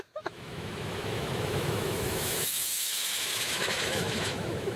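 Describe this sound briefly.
Surf washing steadily on a shingle beach.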